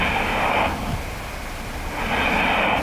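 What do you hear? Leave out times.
A hand scraping and scooping loose beach sand close to the microphone: a run of four short scratchy strokes.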